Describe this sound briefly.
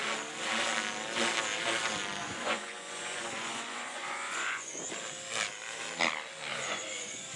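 Gaui X3 electric radio-controlled helicopter flying aerobatics: the whine of its motor and rotor keeps rising and falling in pitch as it manoeuvres.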